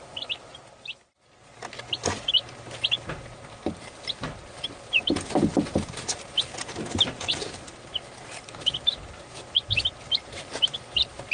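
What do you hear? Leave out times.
Week-old baby chicks peeping: many short, high cheeps in quick succession.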